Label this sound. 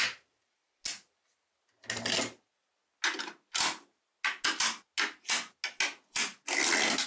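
magnetic balls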